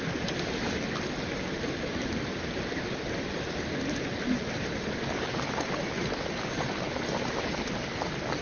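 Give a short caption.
Pot of chicken curry boiling, a steady bubbling hiss with scattered faint crackles.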